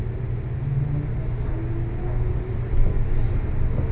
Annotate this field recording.
from Jiannan Road Station to Dazhi Station, Binaural recordings, Zoom H4n+ Soundman OKM II